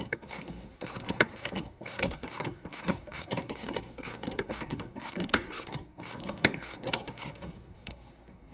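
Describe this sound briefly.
Hand ratchet clicking in quick, uneven runs while a T50 Torx bolt is backed out of the lower seat belt anchor.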